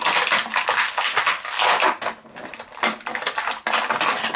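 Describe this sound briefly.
Clear plastic toy packaging crinkling and crackling as it is handled and unwrapped by hand, a dense run of fast crackles with brief lulls.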